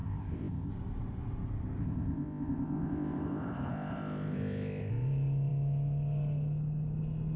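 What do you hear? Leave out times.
Dodge Challenger SRT Hellcat Redeye's supercharged 6.2-litre Hemi V8, heard from inside the cabin while accelerating on the highway.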